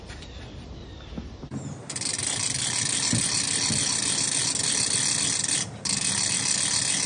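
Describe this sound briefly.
Winch ratchet clicking rapidly as the winch is worked, hoisting a heavy load.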